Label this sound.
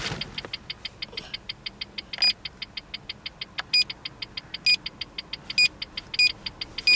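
turn signal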